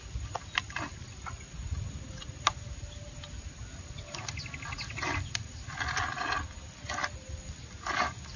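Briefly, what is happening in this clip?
Outdoor ambience: a low rumble with scattered small clicks and knocks from handling, a steady high whine and a few brief chirps.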